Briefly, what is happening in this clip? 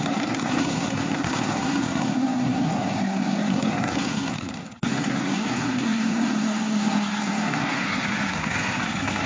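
Multi-engine modified pulling tractor's supercharged engines idling steadily, with a short rev that rises and falls just after the midpoint.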